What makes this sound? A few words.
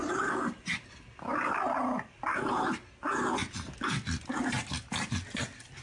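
dog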